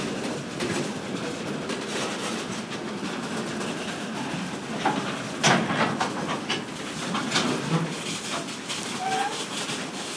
Freight train stops
The freight train moves slowly and stops.
ambience, noise, recorder, stops, train